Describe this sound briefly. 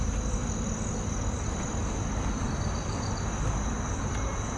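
Night chorus of crickets: a steady, high-pitched trill.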